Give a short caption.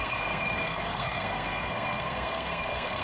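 Electric hand mixer running at a steady speed with a constant high whine.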